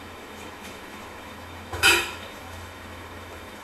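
A single short clink of a steel spoon against an aluminium cooking pot about two seconds in, over a faint steady low hum.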